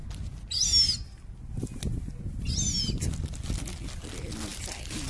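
Juvenile gull giving two thin, high, squealing calls that fall in pitch, each about half a second long and about two seconds apart.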